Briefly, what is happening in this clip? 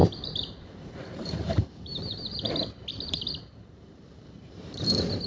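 Baby chick peeping.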